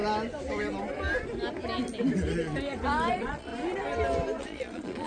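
People's voices talking and chattering, indistinct, with no clear single speaker.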